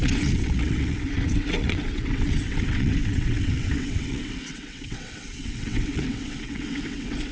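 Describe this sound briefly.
Mountain bike riding down a dirt trail: a steady rush of wind and tyre noise, with sharp rattles and knocks as the bike goes over bumps.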